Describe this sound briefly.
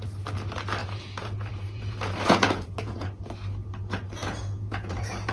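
Small clicks and rustles of magnetic puzzle pieces being picked out of a box and pressed onto a magnet book.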